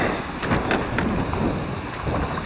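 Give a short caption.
Wind buffeting the microphone over choppy water.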